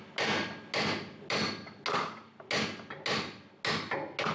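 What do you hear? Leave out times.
Hammer blows on the steel strut rod bolt, driving it through its mount.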